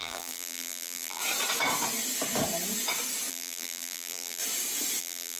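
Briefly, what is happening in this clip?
Kitchen clean-up sounds.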